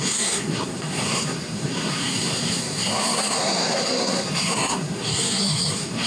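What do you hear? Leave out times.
A sleeping baby breathing noisily through the nose and mouth.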